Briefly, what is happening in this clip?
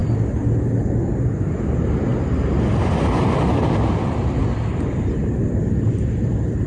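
Sea waves breaking and washing ashore.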